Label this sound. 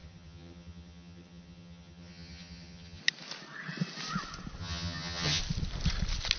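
wind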